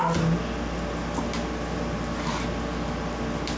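Chef's knife chopping basil leaves on a cutting board: a few soft, spaced taps of the blade, the clearest near the end, over a steady background hum.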